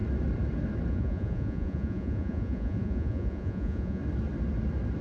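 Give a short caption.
Airliner cabin noise through landing: a steady rumble of engines and airflow with several high engine whines.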